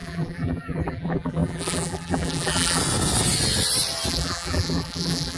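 Control-line stunt model airplane's engine whining as the plane flies outside loops, its pitch rising and falling with each pass.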